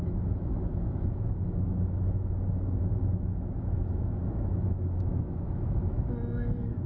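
Steady low road and engine rumble heard from inside a moving car.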